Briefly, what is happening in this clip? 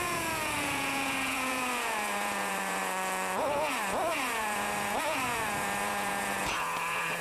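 Traxxas T-Maxx 3.3 nitro RC monster truck's small two-stroke glow engine, heard close up from on board. It revs up in repeated rising bursts and drops back to a steady idle between them.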